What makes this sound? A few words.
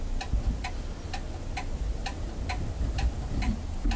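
ticking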